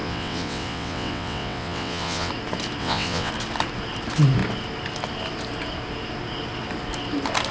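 Scattered light clicks and crackles, busiest in the middle, over a steady background hiss with a faint pulsing high note. A brief low murmur comes about four and a half seconds in.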